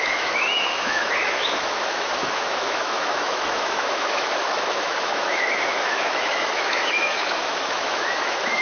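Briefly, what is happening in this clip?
Steady rushing of water from a rocky stream tumbling over small cascades.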